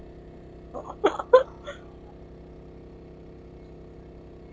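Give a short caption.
A few short bursts of laughter and murmured voices over a steady low hum.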